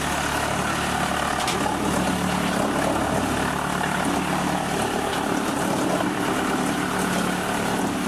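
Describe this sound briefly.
Rotexmaster wood chipper running steadily at a constant drone while logs are carried on its infeed conveyor into the chipper.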